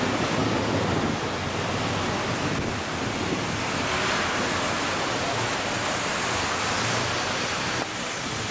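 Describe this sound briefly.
Steady road noise of city traffic and a moving sightseeing bus's engine, heard from the bus's upper deck.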